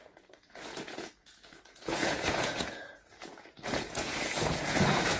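Clear plastic wrapping on a metal clothes-drying rack crinkling and rustling as the rack is handled, in several short bouts with brief pauses between them.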